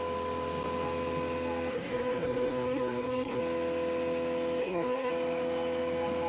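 Langmuir Systems MR-1 CNC mill's end mill cutting mild steel: a steady, loud, high-pitched machining whine made of a few held tones, running without a break.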